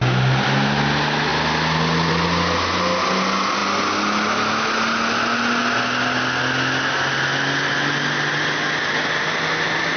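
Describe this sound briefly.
Supercharged BMW M54 straight-six at full throttle on a chassis dyno during a power run, with the engine cooled down beforehand.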